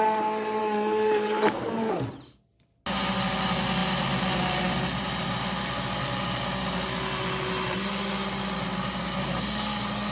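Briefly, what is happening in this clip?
Handheld immersion blender running in a pot of vegetable soup, puréeing the vegetables.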